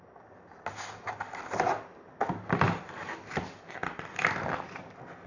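Rustling and scraping handling noise close to the microphone: a run of sharp, crinkly strokes from about half a second in until shortly before the end.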